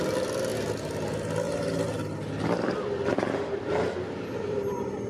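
A car engine running as a car drives off, with people talking around it between about two and four seconds in.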